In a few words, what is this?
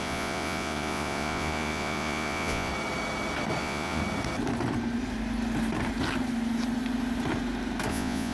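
refuse truck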